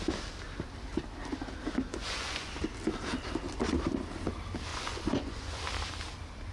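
Scattered light knocks and rustling from a cardboard shoebox as its lid is put on and handled.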